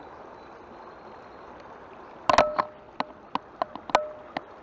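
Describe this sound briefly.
Steady sound of river water running over a shallow ford.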